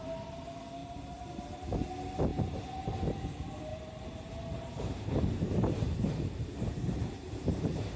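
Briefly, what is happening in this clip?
Electric commuter trains running alongside the platform at close range: wheels clattering over rail joints, with a slowly rising motor whine as the trains pick up speed.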